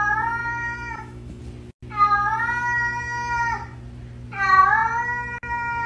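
Domestic cat giving three long, drawn-out meows, each well over a second, that sound like a called 'hello'.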